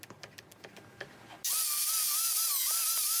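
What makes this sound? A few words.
hand file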